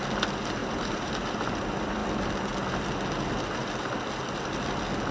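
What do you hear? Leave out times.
Inside the cabin of a 1998 Toyota 4Runner driving in rain: steady road and engine noise from tyres on the wet road, with rain on the windshield and a few sharp ticks.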